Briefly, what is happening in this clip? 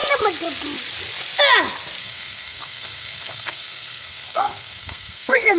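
Water hissing steadily as it sprays from a bundle of water-balloon fill straws fed from an outdoor spigot, while the balloons fill.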